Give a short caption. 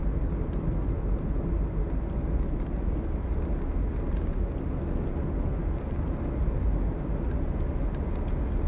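Steady road and engine rumble inside the cabin of a car driving at highway speed, deep and even throughout.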